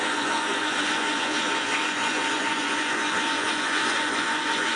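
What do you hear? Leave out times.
Electric mixer grinder blending strawberries, sugar and water into a puree. A few clicks and knocks come first as the jar and lid are set.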